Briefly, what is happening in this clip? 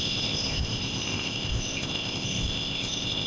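Night chorus of cricket-like insects.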